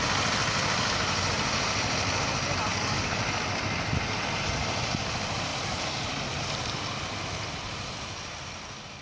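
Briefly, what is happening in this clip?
Engines running steadily: a pickup truck and the motorised disinfectant sprayer it tows, spraying mist.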